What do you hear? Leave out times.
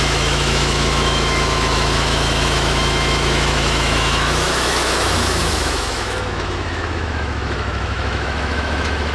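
Wood-Mizer LT40 bandsaw mill sawing through a white pine cant, the engine running steadily under load with a dense hiss of the band blade cutting.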